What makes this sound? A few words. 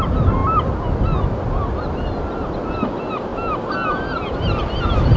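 birds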